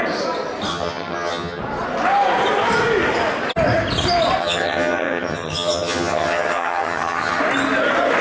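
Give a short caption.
Live gym sound of a basketball game: a ball bouncing on the hardwood court among indistinct shouts and calls from players and spectators, echoing in the gymnasium.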